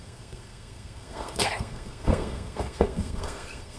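Dachshund puppies playing on carpet: quiet at first, then a few short scuffles and knocks in the second half.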